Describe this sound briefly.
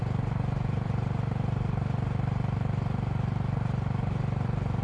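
Honda GB350's air-cooled single-cylinder four-stroke engine and exhaust running at a steady cruise. The low pitch holds even throughout, with no revving or gear changes.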